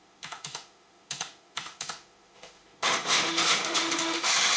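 Several computer keyboard keystrokes, then about three seconds in NEMA 17 stepper motors start turning the 3D-printed PLA vanes of a mechanical 7-segment display, a loud steady whine with fast ticking.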